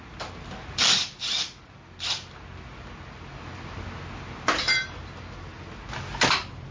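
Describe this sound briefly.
Metal tools and parts clinking and clattering as they are handled on a cluttered metal workbench.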